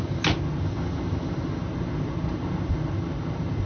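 A single sharp click from the control panel about half a second in, just after a fainter click, over a faint steady low hum.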